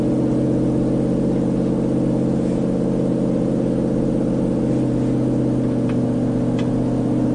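A 2004 Nissan Titan's 5.6-litre V8, running through JBA long-tube headers and an aftermarket cat-back exhaust, heard from inside the cab while driving. The exhaust drone comes up right at the start and holds one steady pitch at a constant engine speed.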